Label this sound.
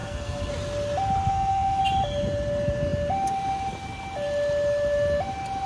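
crossing siren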